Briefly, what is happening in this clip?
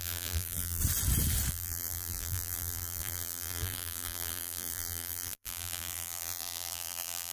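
Shredded potatoes and a beef burger patty sizzling in a hot skillet on a Coleman butane camp stove.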